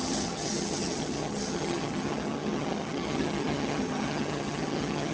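Stockholm Metro C14 car running through a tunnel, heard from inside the car: a steady rumble of wheels on rails, with a high wheel squeal that fades out about one and a half seconds in.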